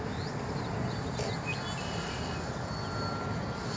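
Steady outdoor noise, most likely wind on the microphone, with a faint thin high whine and a few faint short high tones.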